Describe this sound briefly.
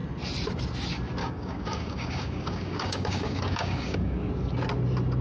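Hand tools and fasteners handled against the ABS module in the engine bay: scattered small metallic clicks and scrapes.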